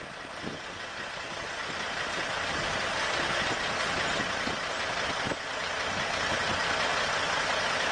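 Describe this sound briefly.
Caterpillar C15 inline-six diesel engine of a Kenworth T800 dump truck idling steadily.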